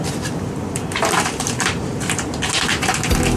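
A cat playing with a feather wand toy: a few short bouts of light rustling and clicking as it bats and paws at the toy.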